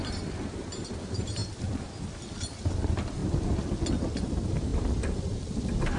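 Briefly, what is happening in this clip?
A deep, steady rumble under an even, rain-like hiss, with scattered light clicks.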